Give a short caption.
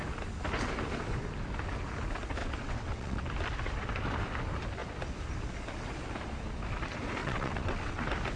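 Mountain bike being ridden over a rough trail: steady rumble and wind on the camera's microphone, with frequent knocks and rattles from the bike.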